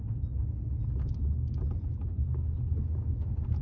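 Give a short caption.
Toyota Tundra pickup on the move, heard from inside the cab.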